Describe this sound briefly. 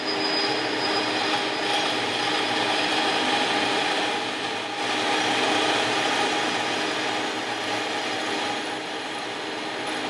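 Benchtop band saw running and its blade cutting lengthwise through an aluminum spar cap bar, a steady whirring, rasping cut that rises and falls a little as the stock is fed.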